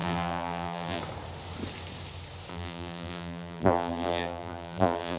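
Two distant shotgun shots, the first about three and a half seconds in and the louder, the second about a second later.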